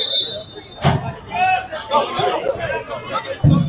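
Indistinct chatter of people talking near the microphone, with a short high steady tone during the first second.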